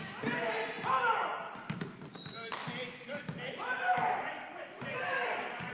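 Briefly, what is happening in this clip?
A basketball bouncing on a hardwood gym floor in short sharp knocks, with indistinct voices of players and spectators talking and calling out over it in a large hall.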